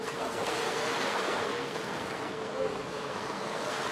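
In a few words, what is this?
wind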